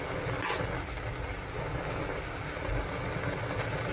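Pot of jjajang instant noodles boiling on the stove, a steady low bubbling, with a single short utensil tap a little under half a second in.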